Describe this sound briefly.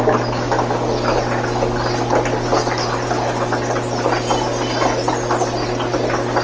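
Electrolux 13 kg washing machine running.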